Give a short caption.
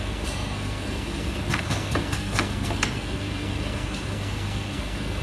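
Steady low machine hum, with three short runs of sharp plastic clicks as cable wires are pressed into the blue clip fixtures of a USB cable soldering machine's conveyor.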